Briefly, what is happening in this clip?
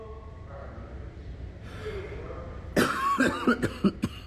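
A man coughing.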